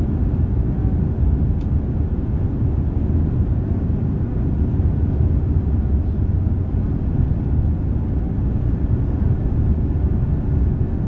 Soundscapes > Indoors
Airplane rolling and take off from the passenger seat
The sound of the airplane rolling and taking off. You can also hear the sound of the airplane retracting the wheels at #0:37 and the flaps at #1:48 Recorded with Tascam Portacapture X6